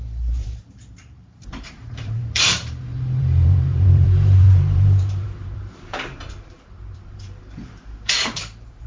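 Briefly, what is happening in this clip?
A bicycle being handled and turned in a workshop repair stand: metal clanks and knocks.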